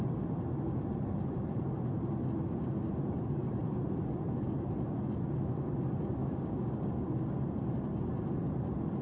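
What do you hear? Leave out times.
Steady low-pitched cabin noise inside a Boeing 767-400 in flight: engine and airflow noise with no change.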